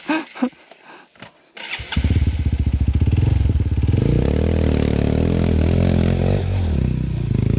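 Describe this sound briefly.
Small dirt-bike engine labouring up a steep, rutted trail climb, its revs wavering up and down under load.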